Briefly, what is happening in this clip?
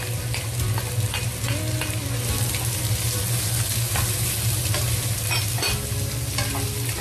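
Chopped red onions and garlic sizzling in olive oil in a non-stick pot as they are stirred.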